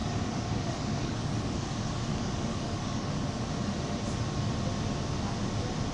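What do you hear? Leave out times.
Toronto subway train running through a tunnel, heard from inside the car: a steady rumble of wheels on the rails with hiss, and a faint steady whine over it.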